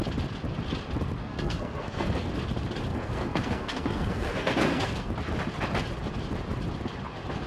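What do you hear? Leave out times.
Passenger train running, heard from aboard the coach.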